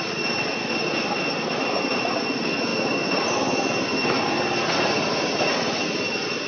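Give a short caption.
A steady outdoor drone: an even rushing noise with a constant high-pitched whine on top, unbroken throughout.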